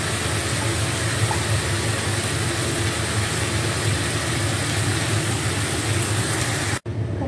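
Achar gosht curry sizzling steadily in a karahi over a gas flame, as its thick gravy fries down; the sound cuts off suddenly near the end.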